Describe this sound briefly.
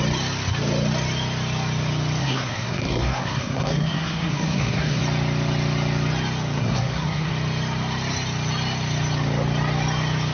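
Groundhog KH14G mini excavator's engine running steadily as the machine tracks slowly along towing a loaded four-wheel dump trailer, with a few knocks along the way.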